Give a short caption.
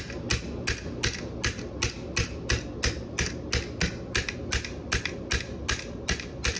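Small brass-headed hammer tapping a pin into a Taurus TH9 pistol frame.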